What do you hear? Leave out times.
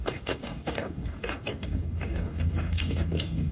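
Chewing and wet mouth sounds of eating rice and mutton liver curry by hand, with many small sharp clicks and smacks.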